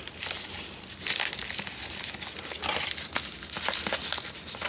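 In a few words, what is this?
paper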